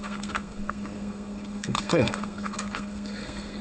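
Small sharp clicks and taps as a TO-220 voltage regulator's metal legs are pushed through a printed circuit board and the board is handled, several scattered clicks over a few seconds, over a faint steady low hum.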